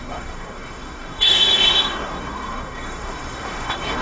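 A car horn toots once, briefly, about one and a half seconds in, over the low steady sound of town street traffic with the car at a standstill.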